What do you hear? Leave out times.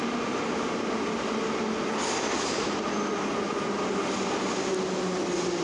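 Ezh3 metro train running into the station.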